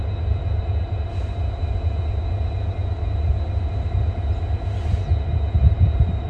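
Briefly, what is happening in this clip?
Trains in a railway station yard.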